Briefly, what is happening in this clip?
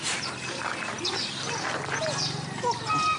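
A few faint, short whimpers and squeaks from mixed-breed dogs greeting and sniffing each other, with small scuffling sounds.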